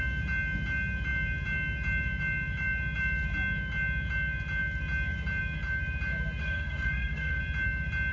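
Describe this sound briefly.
A suburban electric train passes.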